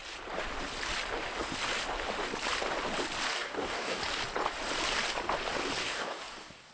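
Shallow seawater splashing and sloshing as people wade through it, towing inflatable pack rafts. The irregular splashing comes in about half a second in and fades away near the end.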